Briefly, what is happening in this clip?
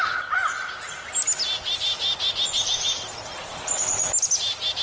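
Rainforest birds chirping, with runs of quick repeated chirps from several birds at once.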